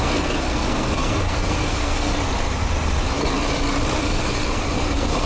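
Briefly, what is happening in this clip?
KTM adventure motorcycle's engine running as it is ridden slowly over a gravel track, its note rising and falling with the throttle, under heavy wind rumble on the helmet microphone.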